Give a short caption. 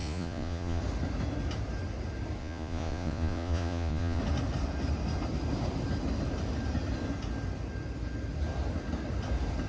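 Autorack freight cars rolling past: a steady rumble of steel wheels on rail with the clickety-clack of wheels over rail joints.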